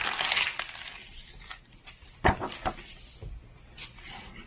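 Paper rustling as the pages of a hardcover book are turned by hand, loudest in the first second. A few sharp taps follow as the pages settle.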